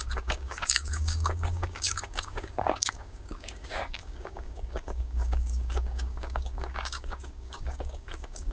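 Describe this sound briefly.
A person biting and chewing crispy fried food close to a clip-on microphone: a dense run of crunches and crackles, over a deep low rumble.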